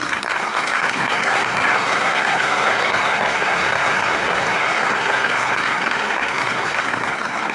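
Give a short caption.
Large crowd applauding.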